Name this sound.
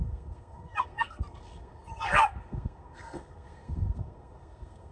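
dog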